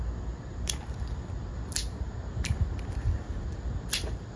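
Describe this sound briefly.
Wooden pencils being snapped in two, one after another.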